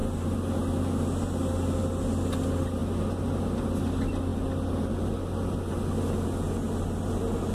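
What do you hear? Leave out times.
Hydraulic excavator's diesel engine running steadily, heard from inside the operator's cab while the boom and bucket are worked, its note rising and falling a little with the load.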